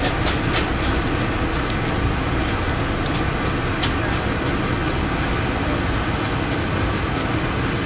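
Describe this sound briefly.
Amtrak passenger train running along the track, heard from inside the coach.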